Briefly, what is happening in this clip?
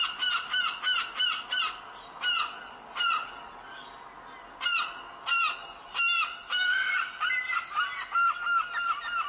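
A flock of geese honking, many short calls overlapping in a rapid, continuous run.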